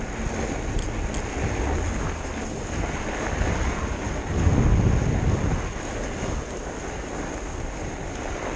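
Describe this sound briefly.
Wind buffeting the microphone of a handlebar camera on a fat bike riding over a snowy trail, mixed with the rolling noise of the bike. It is a steady rush with low rumbling swells.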